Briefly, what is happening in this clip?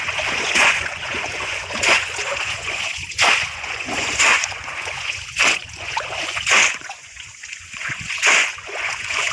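Shallow muddy water splashing as a boy wades through it and plunges a conical bamboo polo fish trap.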